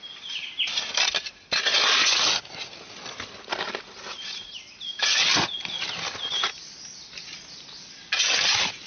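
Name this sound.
shovel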